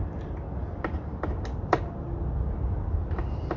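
A handful of sharp plastic clicks and taps as the Ford F-150's side-mirror glass backing plate and mirror housing are handled and fitted together, over a steady low rumble.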